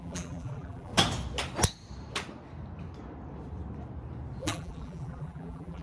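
A 9° TaylorMade R9 driver striking a golf ball off the mat: a sharp crack a little over a second in, followed by a second crack about half a second later and a few lighter clicks. A steady low hum runs underneath.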